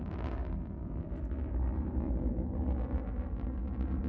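New Shepard booster's BE-3 liquid-hydrogen rocket engine firing during ascent: a steady, deep rumbling noise.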